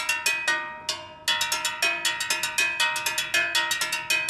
Plaza Echaurren - Gas Seller Percussion
Gas Seller are doing percussion at the back of the truck to announce he is passing by.
Recorded by a MS Schoeps CCM41+CCM8
Región de Valparaíso, Chile, December 2015